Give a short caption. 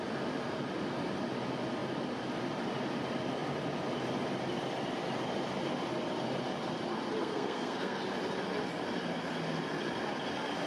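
Red regional electric or diesel multiple unit rolling slowly past at close range: steady running and wheel-on-rail noise, with a faint high-pitched wheel squeal as it takes the curving track.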